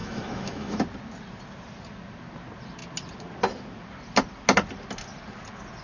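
9/32 nut driver backing out the small screws that hold a pickup's glove box: scattered clicks and ticks of the metal tool against the screws and plastic trim, with the sharpest ticks bunched together a little past the middle.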